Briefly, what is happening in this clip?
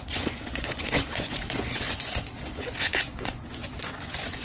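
Clear plastic shrink-wrap crinkling and tearing as it is peeled off a boxed card-game product.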